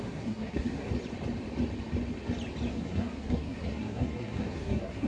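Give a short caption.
Passenger train running, heard from the open doorway of a moving coach: a steady rumble with the wheels clickety-clacking over rail joints.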